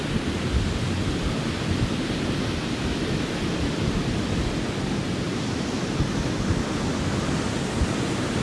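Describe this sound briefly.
Pacific Ocean surf breaking and washing up a sandy beach in a steady rush.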